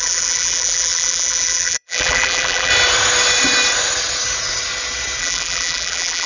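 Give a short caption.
Handheld high-speed rotary engraving tool whining steadily as its pointed bit grinds fine lines into black stone.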